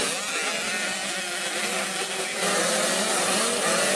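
Several 65cc two-stroke motocross minibikes racing, their engines buzzing and revving with pitches that rise and fall. The sound shifts a little over halfway through.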